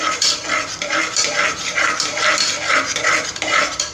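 Metal spoon stirring and scraping melting sugar around the bottom of a pressure cooker in quick repeated strokes, about two or three a second, as the sugar is dry-melted into caramel.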